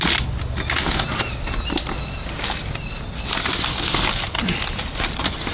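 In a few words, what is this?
insulation sheet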